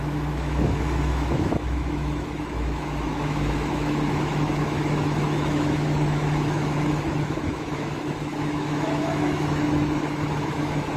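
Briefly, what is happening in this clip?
Steady air-conditioning hum.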